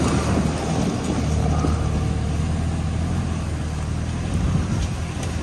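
Toyota 4Runner TRD Pro's engine running with a steady low hum as it drives off along a leaf-covered dirt trail, with the rumble and crackle of tyres on dirt and leaves.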